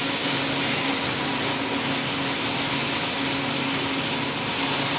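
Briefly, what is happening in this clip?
Robotic MIG welding arc from a Motoman EA1900N arc-welding robot running continuously: a dense, steady noise over a low machine hum.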